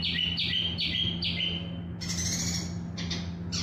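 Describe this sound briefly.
A caged male wambi mini (tieumi) songbird singing vigorously: fast runs of repeated high chirping notes in loud phrases with short pauses between them.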